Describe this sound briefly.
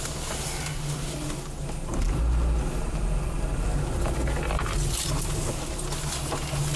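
Lada Niva's engine running steadily at low speed while the car crawls over a rough forest track, with knocks and rattles from the body and suspension over the bumps.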